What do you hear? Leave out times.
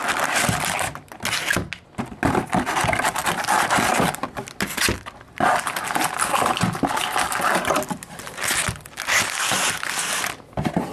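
Crinkling and tearing of packaging as a sealed cardboard trading-card box is unwrapped and opened and its foil card packs are pulled out and handled.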